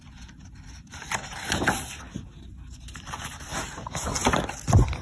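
Pages of a paperback picture book being turned and handled: dry paper rustling in two short stretches with small clicks, then a dull thump near the end.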